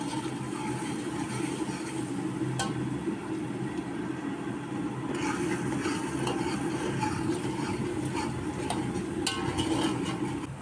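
Steel ladle and hand stirring and scraping a dry, crumbly mixture in a large aluminium pot, with a few sharp clinks of the ladle against the metal, the loudest about nine seconds in, over a steady low hum.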